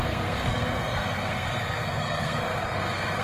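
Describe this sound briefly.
Claas Jaguar 980 self-propelled forage harvester running under load while chopping wheat: a steady mechanical drone with several steady high tones, growing slowly fainter as it pulls away.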